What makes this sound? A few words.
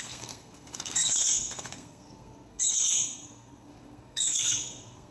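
cowbird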